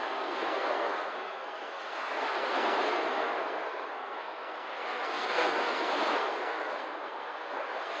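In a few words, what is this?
lake waves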